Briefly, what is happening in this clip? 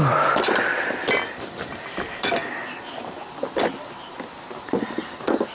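Drinking glasses and a plastic jug on a tray clinking and knocking against a wooden table as they are set down and moved about: a series of sharp clinks, one glass ringing briefly.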